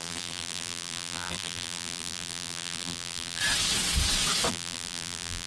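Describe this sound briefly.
Steak sizzling steadily on a hot Blackstone flat-top griddle, with a few short snaps and knocks as charred corn husks are stripped off and handled.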